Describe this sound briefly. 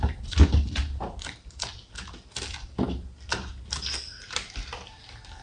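Metal spoon scraping seeds and pulp out of a halved pumpkin.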